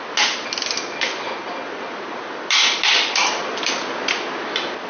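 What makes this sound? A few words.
ratchet wrench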